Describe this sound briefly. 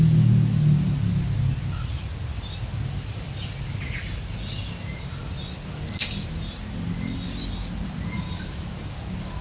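A crow cawing.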